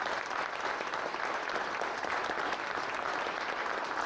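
Audience applauding: many hands clapping in a dense, steady spread that keeps up throughout.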